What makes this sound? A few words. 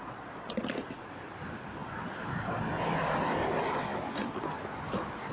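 bicycle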